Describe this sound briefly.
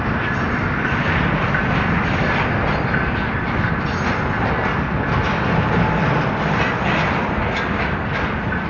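Union Pacific intermodal freight train rolling past: a steady rumble of wheels on rail, with scattered clicks and a faint thin squeal that comes and goes.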